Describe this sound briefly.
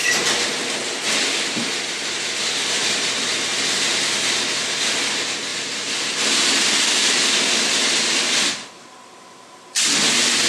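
Triton oscillating spindle and belt sander running with nothing being sanded: a steady motor hum with a strong hiss.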